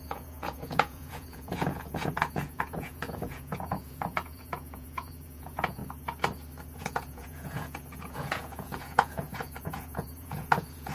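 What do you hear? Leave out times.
Hand screwdriver driving screws into a plastic trolling-motor mount plate: irregular small clicks and scrapes of the bit and screws turning, over a steady low hum.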